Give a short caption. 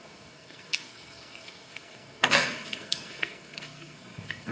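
Close-up eating sounds of a man chewing a fried arepa with tomato guiso, eaten by hand.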